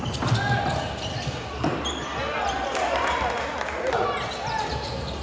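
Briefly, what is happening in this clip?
Basketball bouncing on the court during live play, echoing in a large gym hall, with voices calling out over it.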